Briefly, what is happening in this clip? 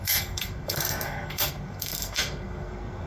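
Torque wrench ratcheting and clicking while cylinder head bolts are torqued down: a series of sharp metallic clicks, some in pairs, with short ratchet runs between them.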